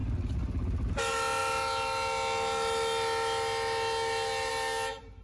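Indian Railways diesel locomotive sounding its air horn in one long blast of several tones together, held steady for about four seconds and cutting off abruptly near the end. A low rumble runs under the opening second and a half, before the horn starts.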